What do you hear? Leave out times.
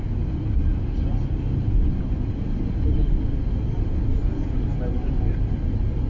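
Airliner cabin noise while taxiing after landing: a low, uneven rumble from the aircraft rolling over the apron with its engines at taxi power.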